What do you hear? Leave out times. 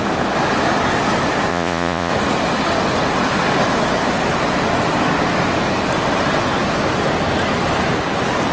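Steady rush of water from the passing laker Mesabi Miner: its hull wash foaming along the waterline and water pouring from the two discharge ports in its side. A low steady drone from the ship runs beneath, with wind buffeting the microphone.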